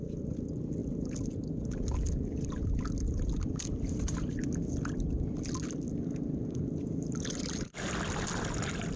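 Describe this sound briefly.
Sea water lapping and sloshing against the hull of a small wooden outrigger boat.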